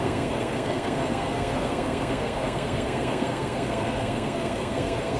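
Loaded coal hopper cars of a Norfolk Southern freight train rolling past, a steady rumble of wheels on the rails.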